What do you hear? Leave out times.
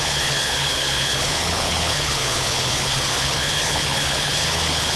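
Small drone's electric motors and propellers whining steadily, heard from the camera on the drone itself, their pitch wavering up and down as the motors adjust speed in flight.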